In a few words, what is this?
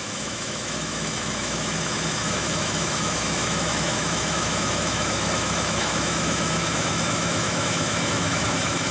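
car engine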